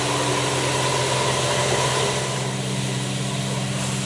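Hot water extraction carpet-cleaning machine running: a steady drone with a low hum and a few held tones under a hiss.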